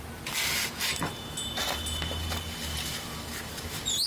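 Close-up eating sounds from a chicken wing: a short crisp bite about half a second in, then a few soft mouth clicks while chewing.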